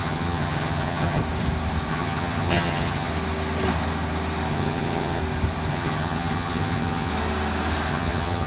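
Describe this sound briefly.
Diesel engines of a Bobcat S450 skid steer loader and an Ashok Leyland dump truck running steadily as soil is loaded into the truck.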